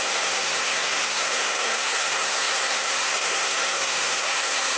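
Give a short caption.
Steady hiss of a small blower motor, with a faint high whine running through it.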